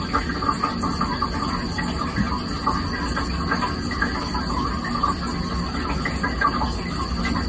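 A thin stream of water trickling from a toilet tank's hand-wash spout into the basin, with many small irregular splashing ticks.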